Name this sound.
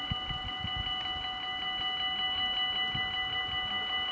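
crossing bell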